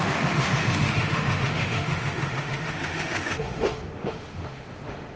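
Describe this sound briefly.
Express passenger train running at speed, heard from aboard: a loud rush of wheel and track noise with a rapid clattering rhythm.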